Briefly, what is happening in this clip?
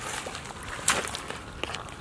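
Squelching of wet mud and scuffing as an eel is pulled out of its muddy hole on a hook and handled.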